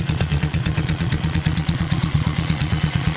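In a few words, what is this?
motorcycle engine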